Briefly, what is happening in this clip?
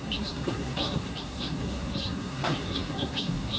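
Baby chicks peeping.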